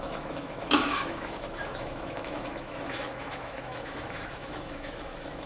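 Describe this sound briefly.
Metal utensils clinking and knocking against pots and dishes while cooking.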